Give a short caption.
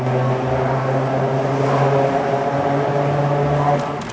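Car tyres humming steadily on a steel-grid bridge deck, heard from inside the cabin as a sustained droning tone over road noise.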